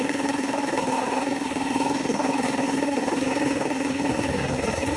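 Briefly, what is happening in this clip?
A 60-gallon air compressor running steadily, pumping up its tank. Its three-cylinder, belt-driven pump is turned by a newly fitted 5 HP, 3450 rpm, 220 V electric motor, giving a constant hum.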